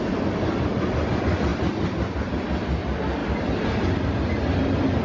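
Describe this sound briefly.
A train rolling past close by, its wheels clacking steadily over the rails with a continuous rumble.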